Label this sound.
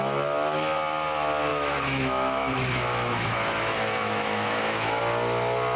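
scooter engine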